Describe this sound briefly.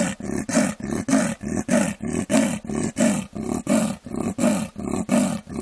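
Male Amur leopard giving its territorial call, the sawing call.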